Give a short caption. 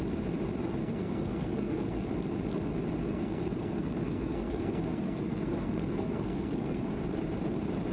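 Boeing 737-300 airliner heard from inside the cabin over the wing: its CFM56 jet engines and the airframe make a steady low rumble as it lines up and runs down the runway for takeoff.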